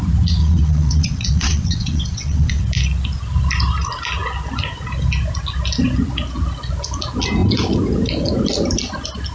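Tabby cat crunching dry kibble: irregular crisp crunches and clicks as it chews, with one sharper click a second in, over a low steady rumble.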